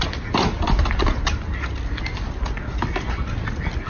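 Footsteps on interlocking paving stones: a few sharp clicks in the first second and a half, fainter steps after.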